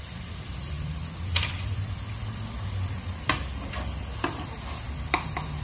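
Hash browns sizzling in shallow oil in a non-stick frying pan, with a steady hiss, while metal tongs lift one out. The tongs click sharply against the pan about six times.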